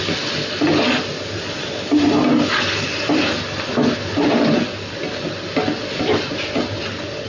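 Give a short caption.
Snails and green chili stir-frying in a wok: a steady sizzle with the spatula scraping and knocking against the pan in irregular strokes as the food is turned.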